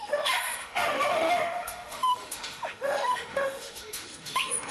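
Dogs barking and yipping in a quick series of short calls.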